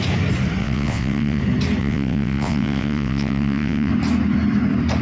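Steady low rumble of distant road traffic, with faint light ticks about once a second.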